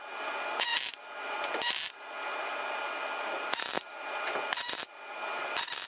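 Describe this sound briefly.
MIG welder arc (YesWelder MIG 205DS running 0.023 inch wire) laying short spot welds on thin automotive sheet metal.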